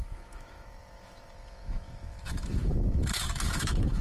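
Wind rumbling on the microphone, then a landing net holding a small trout is hauled up out of the water onto the concrete seawall, with a sharp clatter and scrape of the net on the concrete about three seconds in.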